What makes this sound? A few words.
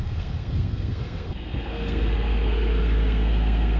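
boat engine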